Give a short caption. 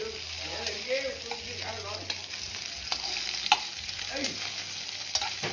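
Food frying in oil in a wok with a steady sizzle, stirred with a metal spatula that clicks and scrapes irregularly against the pan.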